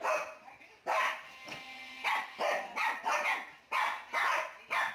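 Shih Tzu barking repeatedly in short, sharp barks, about two a second.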